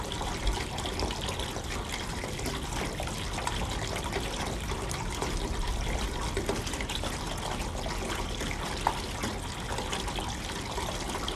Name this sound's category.
Sound effects > Natural elements and explosions